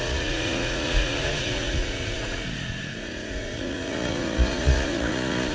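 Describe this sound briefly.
KTM 250 EXC two-stroke dirt bike engine revving up and falling back over and over as the rider opens and closes the throttle through the sand, with brief dips where it backs off. Short low knocks from the bike over bumps and wind rush on the microphone are heard along with it.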